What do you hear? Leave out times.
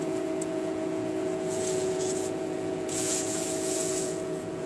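Steady mechanical room hum holding several fixed tones.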